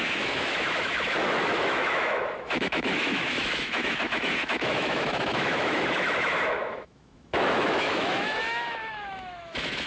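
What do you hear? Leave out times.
Heavy automatic-weapons fire, machine guns and rifles shooting in long dense bursts, as in a war-drama battle soundtrack.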